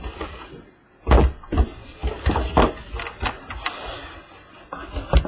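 Cardboard shipping case being handled and opened by hand: flaps rustling and scraping, with several sharp knocks as the boxes are moved and set down on the table. The loudest knock comes about a second in.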